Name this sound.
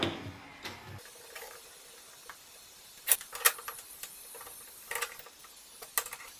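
blowtorch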